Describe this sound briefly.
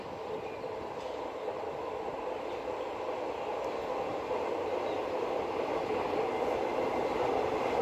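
Two-car Hitachi RHN diesel multiple unit pulling out and passing close by.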